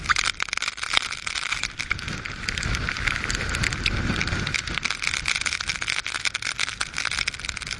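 Storm-force wind buffeting the camera microphone in torrential rain, with constant rapid spattering and a deeper rumbling gust that swells up around the middle.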